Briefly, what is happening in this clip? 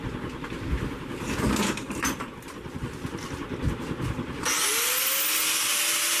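Angle grinder grinding the weld seams of a welded steel box.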